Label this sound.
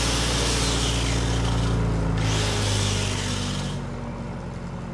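angle grinder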